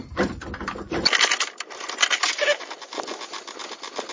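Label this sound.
trailer chains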